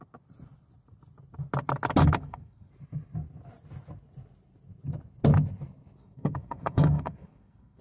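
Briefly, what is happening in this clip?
Plastic retaining clips of a car's rear door trim panel being popped out as the panel is pulled off the door: a series of sharp snaps and knocks.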